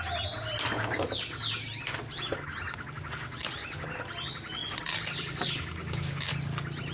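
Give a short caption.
Chinese broccoli being prepared by hand: leaves rustling and stalks snapping with sharp clicks as the greens are torn and dropped into a steel bowl.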